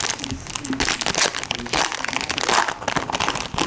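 Foil wrapper of a 2012 Bowman Draft Picks and Prospects trading-card pack being torn open and crumpled by hand: a run of irregular crinkles and crackles, the loudest about two seconds in and again a little later.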